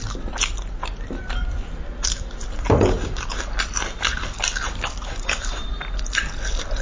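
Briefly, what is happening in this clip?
Close-miked eating sounds: a person biting and chewing mouthfuls of biryani eaten by hand, a dense uneven run of wet smacks and small clicks.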